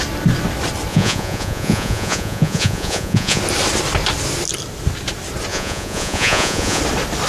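Footsteps on the aisle floor inside a coach, low thumps about every 0.7 s, mixed with small knocks and clicks of handling, over a steady background noise.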